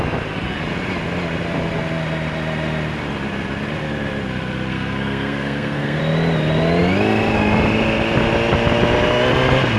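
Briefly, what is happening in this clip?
Motorcycle engine running through the gears, its pitch climbing and dropping as it accelerates and eases off.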